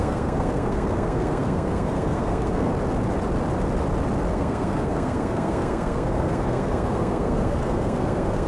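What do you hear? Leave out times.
Steady rush of wind over a handlebar-mounted phone's microphone on a Honda VTR250 V-twin motorcycle cruising at about 80 km/h, with the engine running under it.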